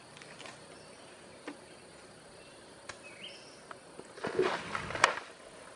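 Asian elephant handling and breaking banana stalks and leaves with its trunk: a burst of crackling and snapping about four and a half seconds in, ending in one sharp snap. Behind it, a faint steady hum of forest insects with a few light clicks and short chirps.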